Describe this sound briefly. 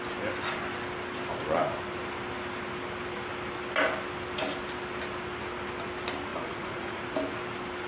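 Sharp metallic clicks and taps from a thin steel coffee can being handled and pierced with a Leatherman multi-tool to punch vent holes, about seven separate clicks spread out.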